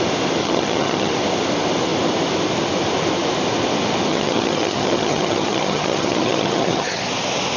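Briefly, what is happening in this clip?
Steady rush of a waterfall pouring over stepped rock ledges into whitewater.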